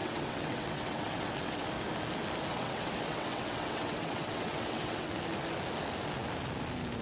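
Race car at speed on the straight: loud rushing wind and road noise over the car-mounted microphone, with the engine's steady drone underneath. Near the end the engine note drops a little.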